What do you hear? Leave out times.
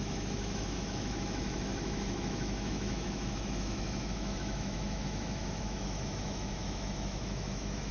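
Cessna 172's piston engine and propeller running steadily on landing approach, heard from inside the cockpit.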